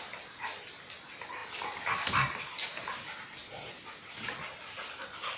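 Two dogs play-fighting: scuffling with scattered sharp clicks and taps, and a louder scuffle about two seconds in.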